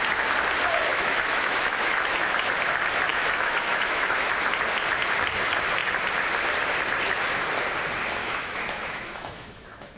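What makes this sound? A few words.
applause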